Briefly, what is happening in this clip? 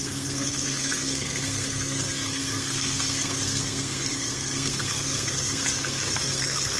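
Food sizzling in a small pot on a portable gas stove, stirred now and then, a steady hiss over a steady low hum.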